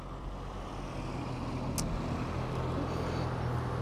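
A vehicle engine's low steady hum, slowly growing louder, with one sharp click about halfway through.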